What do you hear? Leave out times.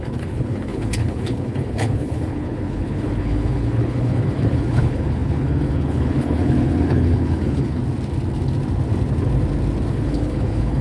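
Car interior noise while driving on a wet road: a steady low rumble of engine and tyres.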